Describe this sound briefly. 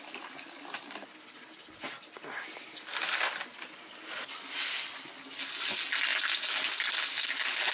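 Food sizzling and crackling in hot oil in a cooking pan.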